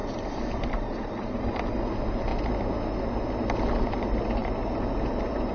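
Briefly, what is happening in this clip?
A Toyota car driving along at low speed, heard from inside the cabin: steady tyre-and-engine road noise with a few faint clicks and rattles.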